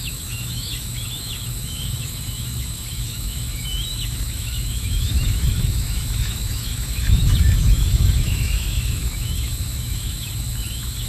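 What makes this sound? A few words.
bird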